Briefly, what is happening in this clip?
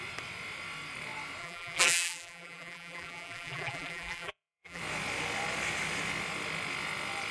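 Steady rushing hiss of a cleaning hose jet played over a refrigerator's back panel, with a low machine hum underneath.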